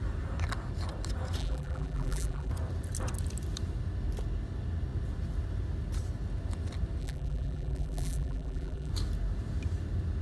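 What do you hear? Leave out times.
Small plastic sample vial and its white screw cap being handled, giving scattered light clicks and taps.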